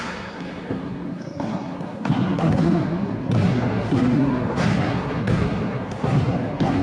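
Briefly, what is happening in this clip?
A basketball being dribbled on a hardwood gym floor.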